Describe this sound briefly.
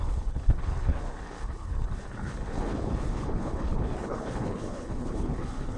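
Large radio-controlled model plane's engine droning in flight, its pitch shifting up and down a few times as it passes and changes throttle, over a low wind rumble on the microphone.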